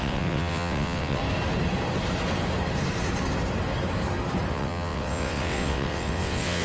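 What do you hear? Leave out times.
Freight cars of a long train rolling past close by: a steady, loud rumble of steel wheels on the rails, with a few sharp clicks from the wheels.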